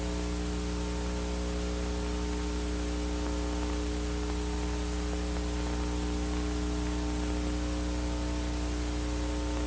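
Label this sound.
mains hum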